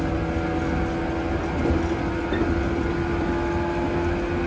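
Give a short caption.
Running sound of a 115-series electric train, heard from inside the carriage at speed: the steady hum of the traction motors, slowly rising in pitch, over the rumble of the wheels, with a few knocks from the wheels over rail joints.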